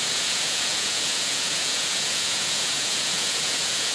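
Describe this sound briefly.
Waterfall pouring: a loud, steady rush of falling water, heavy on hiss, that never lets up.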